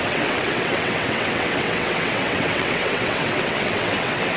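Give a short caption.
Steady rain falling on leafy garden plants: an even hiss, with a few single drops ticking a little louder here and there.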